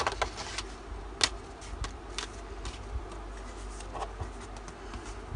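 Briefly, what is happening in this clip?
Paper die-cuts and a sticker sheet being handled and laid on a cutting mat: rustling paper with scattered light taps and clicks at irregular intervals.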